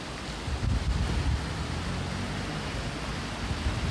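Heavy rain pouring steadily on a street and rooftops, an even rushing hiss. About a second in there is a brief low rumble lasting under a second.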